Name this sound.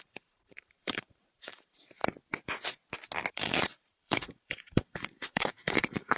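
microphone contact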